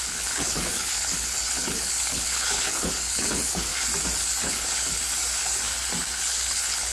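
Chopped tomato, bell pepper, onion and garlic sizzling as they sauté in a little oil in a pot, with a steady hiss. A wooden spoon stirring them makes irregular light knocks and scrapes throughout.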